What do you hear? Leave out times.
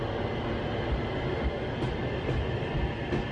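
JR West 227 series 500 'Urara' electric multiple unit pulling out and accelerating past, its motors whining in tones that rise slowly in pitch.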